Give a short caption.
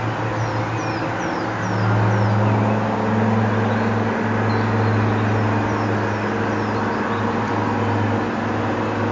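English Electric main-line diesel locomotive approaching under power.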